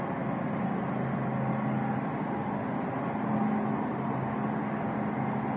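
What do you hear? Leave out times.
Steady hum and hiss of a supermarket interior, the running of refrigerated display cases and air handling, with a few low steady tones and no break or change.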